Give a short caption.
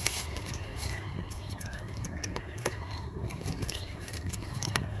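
Black cat crunching dry kibble: irregular crisp crunches and clicks as it chews.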